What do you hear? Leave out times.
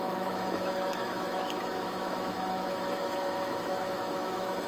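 Steady electrical hum made of several fixed tones over a faint hiss, with a few faint clicks.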